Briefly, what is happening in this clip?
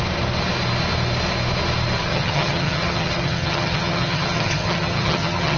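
CNC-converted mill/drill running.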